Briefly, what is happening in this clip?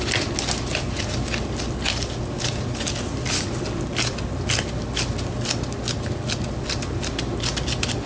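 Gloved hands handling thick cookie dough on parchment paper.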